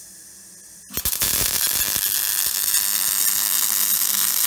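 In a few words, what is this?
welder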